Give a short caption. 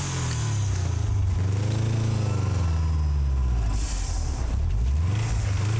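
Subaru Forester's turbocharged EJ20K flat-four revving up and down repeatedly as the car churns through deep snow with its wheels spinning.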